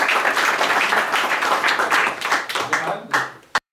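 Audience applauding, thinning out about three seconds in, then cut off abruptly.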